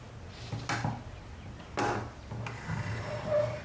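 Rusty pressed-steel Nylint Bronco toy being handled and moved about on the work surface. There is a sharp knock just under a second in and a louder one about two seconds in, then lighter clicks and rattles.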